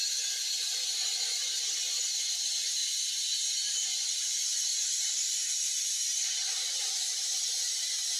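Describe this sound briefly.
Narrow-gauge steam tank engine Southern E762 departing with a steady loud hiss of escaping steam.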